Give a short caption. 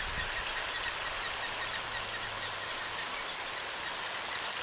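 Great spotted woodpecker nestlings begging faintly from inside the tree nest hole: a run of short, high, rapidly repeated calls while an adult is at the entrance, over a low background rumble.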